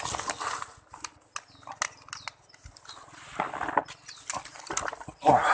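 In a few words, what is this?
fish handling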